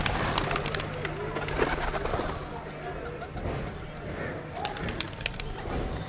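A flock of domestic pigeons cooing as they feed on a concrete floor. Clusters of sharp taps come near the start and again about four and a half seconds in, as beaks peck at the concrete.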